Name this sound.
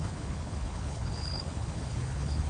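chirp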